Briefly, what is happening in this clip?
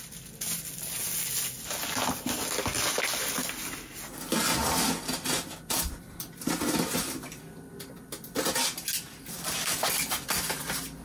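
Cardboard boxes and their contents being handled and unpacked: irregular knocks and scrapes of cardboard.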